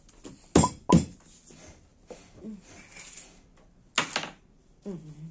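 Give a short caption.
A handful of sharp knocks and thuds of toys and hands on a tabletop.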